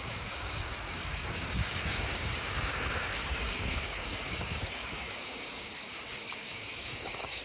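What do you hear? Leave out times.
Cicadas droning in a steady high-pitched chorus over the faint rush of a babbling stream.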